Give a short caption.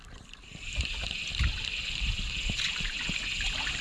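Water sloshing and gurgling against a small fishing boat's hull, with irregular low rumbles and knocks.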